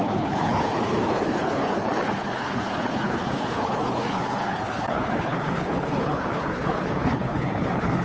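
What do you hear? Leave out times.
Scania heavy trucks, among them the 16-litre V8 R620, driving past in dense road traffic: diesel engines running under way over steady tyre and traffic noise. The sound changes abruptly a few times.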